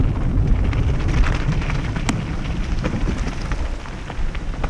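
A mountain bike rolling fast down a wet, rocky track: rumble of tyres on wet gravel and mud, with scattered clicks and rattles from stones and the bike, under wind buffeting on the microphone.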